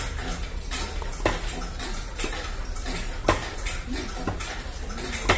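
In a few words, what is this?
clock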